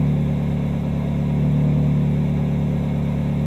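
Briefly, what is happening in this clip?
Mazda Miata race car's four-cylinder engine idling steadily while the car stands still, heard from inside the cabin.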